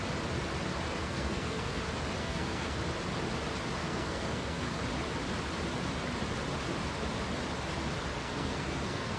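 Mountain headwater stream rushing over rocks and small cascades: a steady, even rush of water that does not change.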